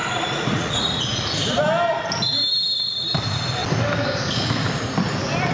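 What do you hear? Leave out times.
Live basketball game in a large gym hall: the ball bouncing on the hardwood court, sneakers on the floor, and players and spectators talking and calling out.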